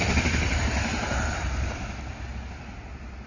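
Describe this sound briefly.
A vehicle passing by.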